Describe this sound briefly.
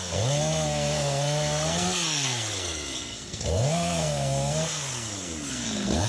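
Stihl MS 250 two-stroke chainsaw revved in repeated bursts.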